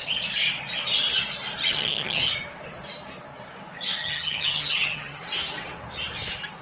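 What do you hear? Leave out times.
A colony of budgerigars chirping and chattering, with many high calls overlapping in waves that rise and fall.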